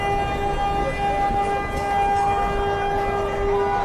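A vehicle horn blaring continuously on one steady, unwavering pitch, with fainter rising and falling tones beneath it.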